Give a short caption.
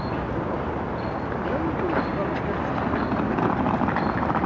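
Steady city street noise: road traffic and the voices of people on the pavement.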